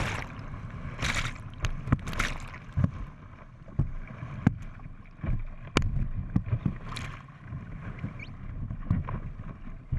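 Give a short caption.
White water rushing and splashing over a kayak's bow and its bow-mounted camera as the kayak runs a rapid chute.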